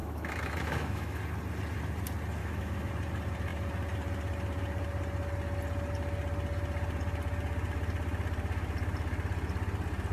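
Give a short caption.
LG TurboWash front-loading washing machine in its final spin, the drum spinning fast with a steady motor hum.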